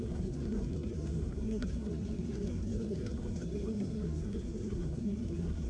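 Steady low rumble of wind buffeting a moving camera microphone and tyres rolling over a crushed-gravel trail, with scattered small ticks of gravel.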